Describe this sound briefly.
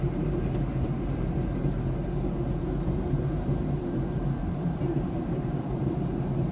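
Steady cabin noise of a jet airliner in cruise flight: an even drone of engines and rushing air with a faint steady hum in it.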